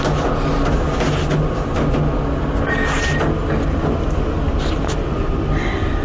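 An elevator running in its shaft as the car comes to the floor: a steady low hum and rumble, with scattered light clicks and a brief high tone about two and a half seconds in.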